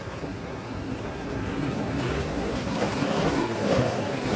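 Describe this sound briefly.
Ocean surf washing over and around dark shoreline rocks.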